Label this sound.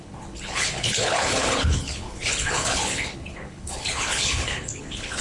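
bathtub water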